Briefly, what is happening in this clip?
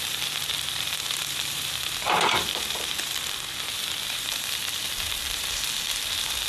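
Shredded hash browns and onions and peppers sizzling steadily on a Blackstone 17-inch griddle.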